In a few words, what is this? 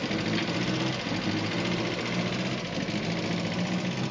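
car engine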